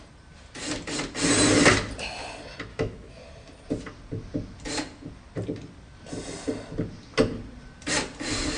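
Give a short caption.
Screws being driven into a wooden 2x4 backing to anchor a shower valve.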